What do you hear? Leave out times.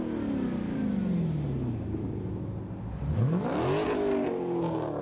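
Two cars accelerating hard past, one after the other: each engine revs up sharply.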